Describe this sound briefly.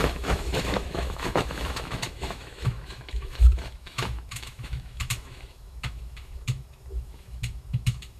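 A dog shifting about on a wooden window ledge and bedding.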